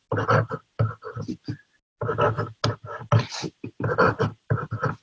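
Pen writing on paper in many short strokes, nib scratching and tapping as brackets and square-root signs are drawn.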